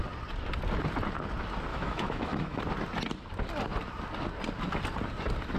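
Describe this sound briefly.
Mountain bike riding down a rough dirt trail: steady wind and tyre noise on the microphone, broken by frequent sharp clacks and rattles.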